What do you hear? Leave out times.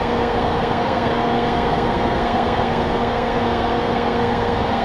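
Steady mechanical hum with several fixed tones over a hiss, from an idling vehicle with its air-conditioning fan running.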